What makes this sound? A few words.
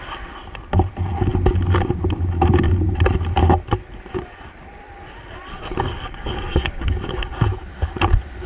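wind noise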